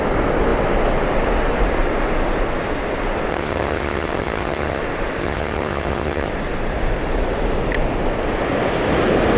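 Ocean surf breaking and washing up a sandy beach, a steady rushing wash, with wind rumbling on the microphone. A single short click about seven and a half seconds in.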